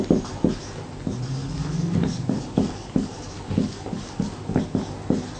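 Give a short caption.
Marker pen writing on a whiteboard.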